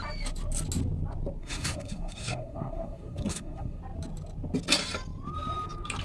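A metal spoon clinking and scraping in a steel serving dish of curry, with one louder clink about four and a half seconds in, among faint scattered clicks.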